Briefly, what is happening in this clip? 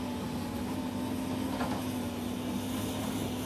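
Sany crawler excavator's diesel engine running steadily under working load while the bucket digs into a dirt-and-rock hillside. Scattered sharp knocks and clatter come from the bucket striking rock and soil.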